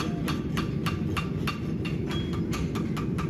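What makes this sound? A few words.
hammer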